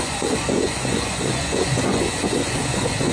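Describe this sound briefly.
Electric hand mixer running steadily at speed, its beaters whipping egg whites to a stiff foam in a stainless steel bowl, with a fast, even rattle of the beaters against the bowl over the motor's whine.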